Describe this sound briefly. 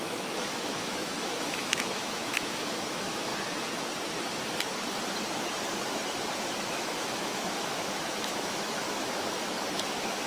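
Steady rush of a flowing stream.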